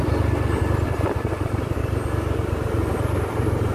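Motorcycle engine running steadily while riding along, heard as a low rumble mixed with wind noise on the microphone.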